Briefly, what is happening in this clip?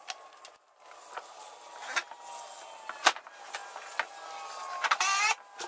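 Irregular knocks and scrapes as a sheet of OSB is handled and set against the wall studs.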